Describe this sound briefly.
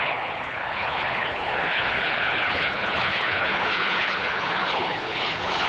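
Boeing 737-800's CFM56-7B jet engines running as the airliner lands and rolls out on the runway: a loud, steady rush of jet noise with a faint high whine in it.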